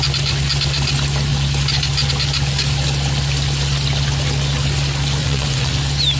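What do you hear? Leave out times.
Juvenile white-rumped shama calling over steadily splashing water from a small cascade fountain: two quick rattling strings of high clicking notes.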